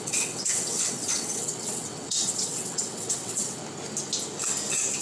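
Water splashing and dripping in a stainless steel kitchen sink as fish are handled and rinsed under the tap. Short irregular splashes come a few times a second, with one sharper knock a little over two seconds in.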